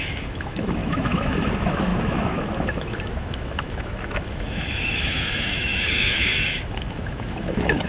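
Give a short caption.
A scuba diver's breathing through a regulator.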